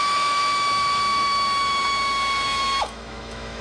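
Electric ratchet spinning out a 10 mm bolt: a steady, high motor whine that cuts off suddenly about three seconds in.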